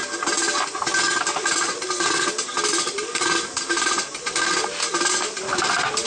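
Hand-cranked sugarcane press being turned, its rollers and crank working in a steady rhythm of about two to three strokes a second while the cane is crushed and the juice drips out.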